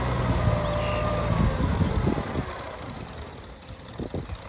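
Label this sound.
tractor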